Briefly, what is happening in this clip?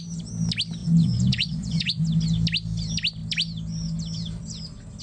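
Bar-winged prinia (ciblek) singing.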